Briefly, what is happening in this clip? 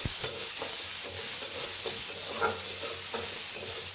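Oil sizzling in a metal kadai as a flat metal spatula stirs and scrapes through frying whole spices, chillies, and chopped garlic and ginger. The sizzling hiss is steady.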